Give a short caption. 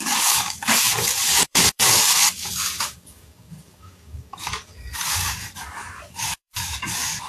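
Black plastic bubble-wrap packaging being torn open and pulled off by hand, a crinkly tearing and rustling in bursts.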